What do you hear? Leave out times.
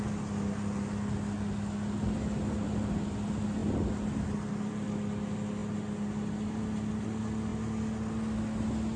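Jet ski engine running at a steady cruising speed, one constant drone with no change in pitch.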